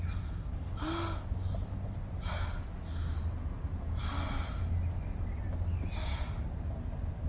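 A young woman breathing hard in exasperation: about seven loud, gasping breaths and huffs, roughly a second or more apart, over a steady low rumble.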